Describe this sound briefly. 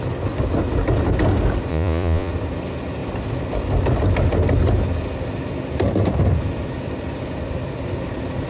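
Western Star rear-loader garbage truck's diesel engine running under the Pak Mor body's hydraulics, revving up in repeated swells as a cart is tipped into the hopper and the packer blade cycles.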